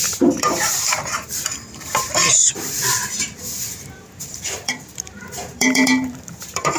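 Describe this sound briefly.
Metal spoon clinking and scraping against steel pots, scooping chicken curry from a steel bowl and spreading it over a layer of boiled rice, with scattered sharp clinks.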